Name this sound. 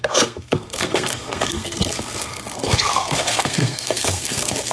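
plastic wrap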